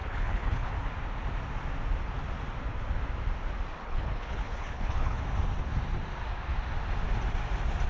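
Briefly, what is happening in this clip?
Jet noise from an approaching Airbus A330-300 airliner on final approach.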